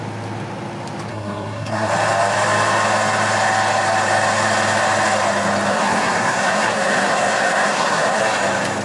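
Nissan Frontier's V6 engine running low and steady, then put under load from about one and a half seconds in as the truck crawls over the obstacle. It gets louder for about seven seconds and eases again near the end.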